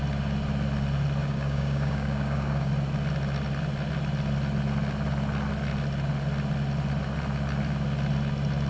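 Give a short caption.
Single-engine light aircraft's piston engine and propeller droning steadily in cruise, heard inside the cockpit.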